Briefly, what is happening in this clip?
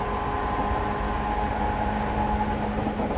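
Seibu 2000-series electric train under way, its traction motors and gears whining loudly in several steady tones that drift slowly up and down in pitch over a constant rumble of the wheels on the track.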